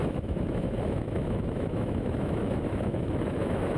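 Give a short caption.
Motorcycle engine running under way, with wind rushing past the microphone.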